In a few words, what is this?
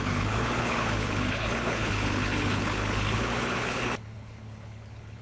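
backhoe engine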